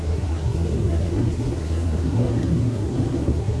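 A steady low rumble with no speech.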